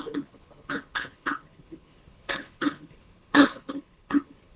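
Chalk writing on a chalkboard: a dozen or so short, faint scratches and taps in small clusters as a chemical structure is drawn stroke by stroke.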